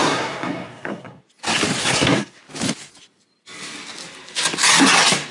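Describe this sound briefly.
Cardboard packaging being handled and opened: a series of short scraping noises.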